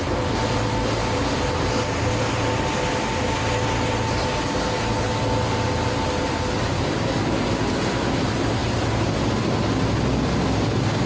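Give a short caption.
High-speed passenger boat's engines droning steadily, with the rush of the churning wake behind the stern.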